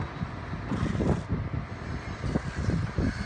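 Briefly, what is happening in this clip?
Boom truck engine running to power its crane while a tile pallet is lifted.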